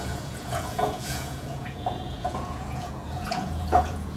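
Wooden spatula stirring a watery pea gravy in an aluminium pressure cooker: liquid sloshing, with several light knocks of the spatula against the pot's side, the sharpest near the end.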